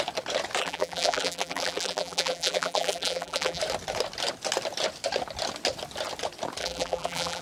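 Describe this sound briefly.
Many horses' hooves clip-clopping on an asphalt road, a dense, overlapping run of clicks.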